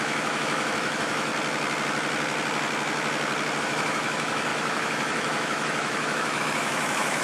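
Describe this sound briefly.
Deutz BF6M1015 V6 diesel being turned over steadily by an electric break-in stand without firing: a motored preliminary run-in of the warm engine. The engine and the stand's drive make an even, unbroken running sound.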